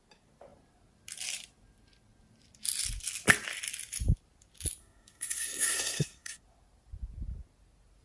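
Hands handling hollow plastic toy eggs: scattered plastic clicks, rattles and rustling, with a few dull knocks.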